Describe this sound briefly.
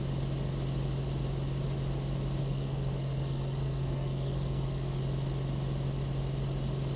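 Robinson R44 Raven II helicopter, with its six-cylinder Lycoming IO-540 engine and rotors, making a loud, unchanging drone, with a thin steady high whine above it.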